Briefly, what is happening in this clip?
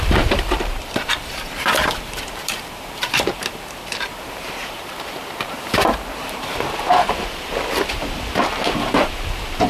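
Scattered wooden knocks and clunks as short log rounds and a long wooden board are handled, with footsteps on gravel.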